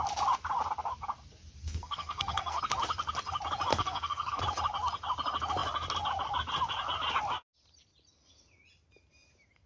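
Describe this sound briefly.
A forest hen (wild fowl) giving a long run of clucking calls.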